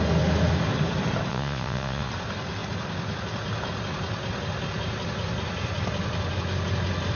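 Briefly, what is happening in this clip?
Pickup truck engine running steadily: a low rumble with an even hiss over it.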